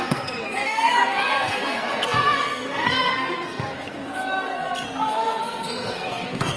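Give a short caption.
Volleyball rally in a large sports hall: the ball is struck and feet hit the wooden court in sharp knocks, while women players call out in short shouts.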